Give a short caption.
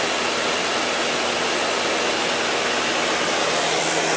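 Steady, loud drone of a 1960s four-seat high-wing airplane's piston engine and propeller, with rushing air, heard inside the cabin in flight.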